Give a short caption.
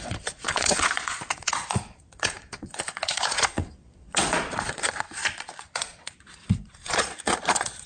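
Kinder Joy egg packaging being unwrapped by hand: foil seals peeled off, the plastic toy wrapper torn open and a paper leaflet crinkled, in uneven bursts of crackling and ripping with short pauses between them.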